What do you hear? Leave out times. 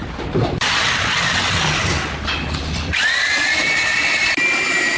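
Electric drill with a paddle mixer stirring plaster in a plastic bucket.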